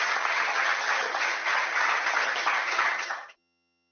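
Audience applauding: a roomful of people clapping steadily, cut off suddenly about three and a half seconds in.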